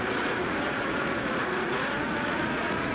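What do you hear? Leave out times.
Ritewing Drak flying wing's electric motor and propeller whining in flight, heard from the onboard camera over loud wind rush on the microphone.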